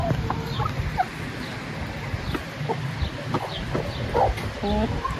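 Domestic hens clucking while they feed on scattered grain: many short, low, separate calls from several birds, with a few small high peeps.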